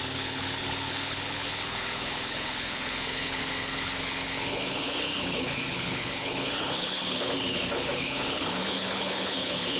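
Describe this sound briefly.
A 132 cubic inch Victory V-twin motorcycle engine running on a dynamometer, its revs rising and falling several times.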